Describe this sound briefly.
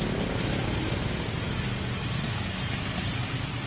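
Road traffic: vehicle engines running and passing close by over a steady low rumble.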